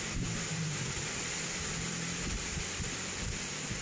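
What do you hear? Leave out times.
Outdoor background: a steady hiss with scattered low thumps.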